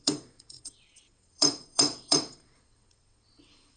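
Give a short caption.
Small ball-peen hammer tapping on metal, fixing the nameplate to the Procunier tapping head's housing. The light blows come in short runs of three to six, each run building to harder, ringing strikes.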